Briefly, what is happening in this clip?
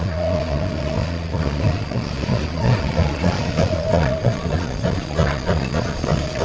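Rail vehicle rolling over track, wheels clicking irregularly over rail joints, with short spells of wheel squeal and a thin high whine.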